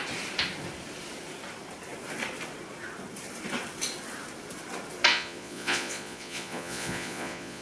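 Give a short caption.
Irregular soft swishes of a fiber-optic light whip being swung through the air, mixed with rustling from the performer's moves.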